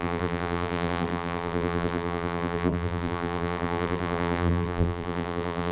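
Passenger express train running at speed, heard from on board: a steady rumble and rush of wheels on rail, with many small irregular knocks.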